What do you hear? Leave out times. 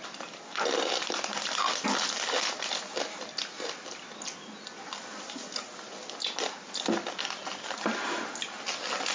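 Irregular crinkling and crackling made of many small sharp clicks, with a few louder clusters.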